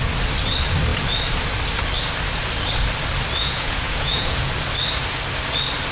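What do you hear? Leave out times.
Steady rain falling, an even hiss.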